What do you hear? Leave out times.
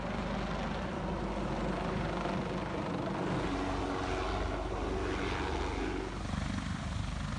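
Coastguard search-and-rescue helicopter, an AgustaWestland AW189, flying low nearby.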